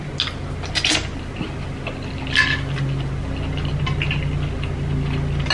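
A lawnmower engine running steadily as a low drone, with a few short sharp clicks from eating crab by hand and with a utensil.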